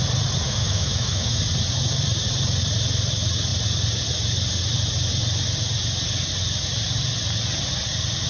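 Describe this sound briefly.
Steady outdoor insect chorus, a continuous high shrill drone, over a low steady rumble.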